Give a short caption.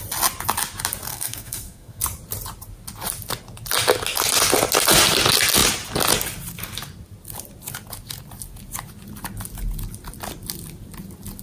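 A plastic piping bag full of fluffy slime being squeezed and handled: crinkling plastic and crackling, squishing slime. It comes in bursts.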